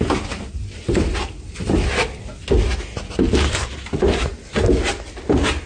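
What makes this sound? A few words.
footsteps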